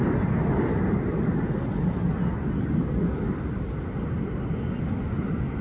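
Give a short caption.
Jet engines of a tight formation of fighter jets passing overhead: a steady, noisy rumble that slowly fades.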